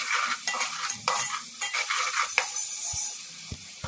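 A metal ladle stirs and scrapes through sliced onions frying in hot oil in an aluminium pot, with sizzling: the tadka stage, with ginger-garlic paste just added. The stirring stops about two and a half seconds in, and the sizzling goes on more quietly.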